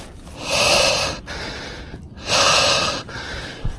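A mountain biker breathing hard and out of breath from exertion, with two loud heavy breaths about a second and a half apart and fainter breaths between them.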